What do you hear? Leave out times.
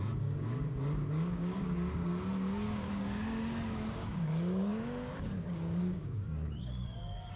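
Off-road vehicle's engine revving hard, its pitch climbing and dropping repeatedly.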